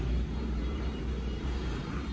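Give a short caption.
A steady low rumble, strongest deep in the bass, with a faint hiss above it.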